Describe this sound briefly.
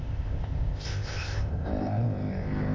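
GMC C8500 dump truck's diesel engine running.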